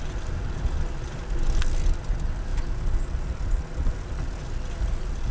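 Riding noise from a bicycle rolling along a paved trail, picked up by a handlebar-mounted camera: a steady, uneven low rumble, with a couple of light clicks or rattles about two and three seconds in.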